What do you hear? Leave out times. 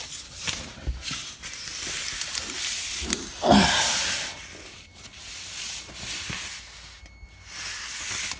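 A rag being handled and crumpled.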